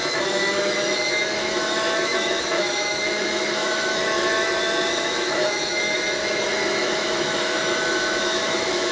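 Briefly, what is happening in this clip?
Superkart's two-stroke engine running at high revs, heard onboard over steady wind and engine noise. The note holds high and even.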